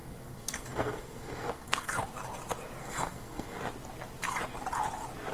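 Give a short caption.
Close-miked crunching and chewing of ice.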